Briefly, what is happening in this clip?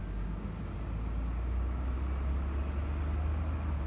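Busy city-street road traffic: engines and tyres of passing cars and buses in a steady rumble.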